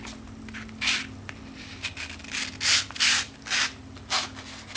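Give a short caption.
A sharp knife blade slicing through a sheet of paper in a series of short, quick strokes of dry hiss, shaving strips off the edge as a sharpness test.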